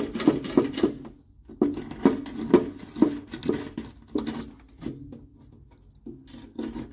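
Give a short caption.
Hand deburring tool scraping the edges of freshly drilled holes in an aluminium racing seat shell.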